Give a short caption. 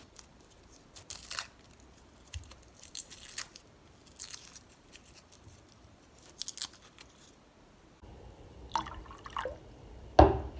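Dry, papery garlic skins crackling and rustling in short bursts as cloves are peeled by hand.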